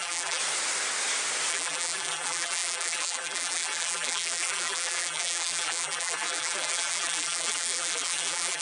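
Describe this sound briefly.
Steady rain falling on a cruise ship's mostly metal balcony, the drops pattering and rattling on the metal, with a steady low hum underneath.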